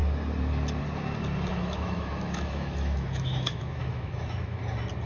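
Sharp, irregular crunching clicks of chewing on crunchy, bony food, over a steady low rumble.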